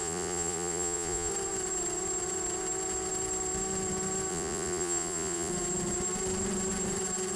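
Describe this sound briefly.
Brushless motors and propellers of a Diatone Blade 250 racing quadcopter in flight, heard through its onboard Mobius action camera: a loud, steady buzz of several close tones whose pitch wavers up and down with throttle, over a constant high-pitched whine.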